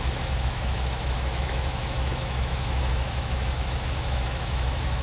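Semi truck's diesel engine droning steadily at highway speed, heard from inside the cab, over a steady hiss of road and wind noise.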